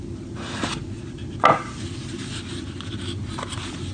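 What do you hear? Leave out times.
A small cardboard box being opened and handled on a table.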